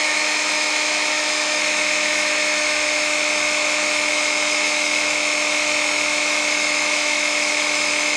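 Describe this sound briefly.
3D-printed model turboshaft engine, driven by an electric motor, spinning up with its propeller.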